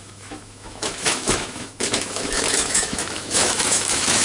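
Christmas wrapping paper crinkling and rustling as a wrapped present is handled, faint at first and growing louder and denser from about one and a half seconds in.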